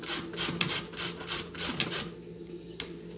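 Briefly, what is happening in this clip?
Carrot being grated on a stainless steel box grater.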